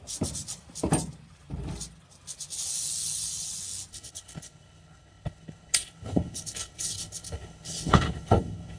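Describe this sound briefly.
Metal snake tongs knocking and scraping on a pickup's corrugated steel bed as rattlesnakes are grabbed, a clatter of separate knocks.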